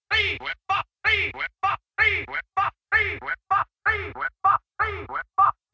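Opening of an electro house and breakbeat track: a short, chopped vocal sample repeated in hard-cut stutters about twice a second, with silence between the bursts.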